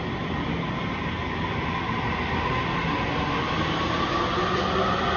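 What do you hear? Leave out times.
Electric commuter train pulling out of a station platform.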